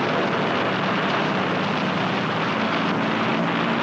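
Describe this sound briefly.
Avro Lancaster four-engined bomber's propeller engines droning steadily as it takes off.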